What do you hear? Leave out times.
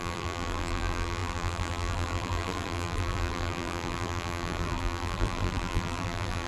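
2007 Orion VII diesel transit bus idling steadily at the stop.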